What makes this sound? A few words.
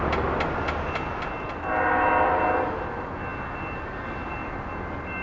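train horn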